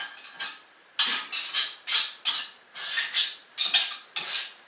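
Old caulk being scraped from around the base of a toilet on a tile floor: a quick run of about a dozen short, rasping scraping strokes, starting about a second in.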